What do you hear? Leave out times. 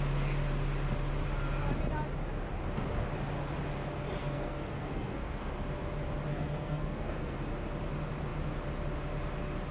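Cabin noise on the upper deck of a moving double-decker transit bus.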